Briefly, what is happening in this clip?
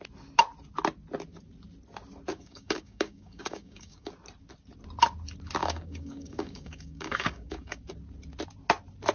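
Close-miked chewing of Turkestan edible clay in paste form.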